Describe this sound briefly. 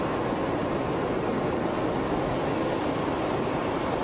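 Jet aircraft engine noise on an airport apron: a steady, unbroken roar with a high, steady whine running through it.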